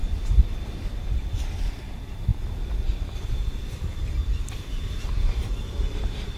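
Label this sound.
background noise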